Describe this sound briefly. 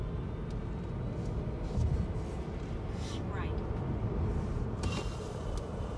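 Road and engine noise heard from inside a moving car.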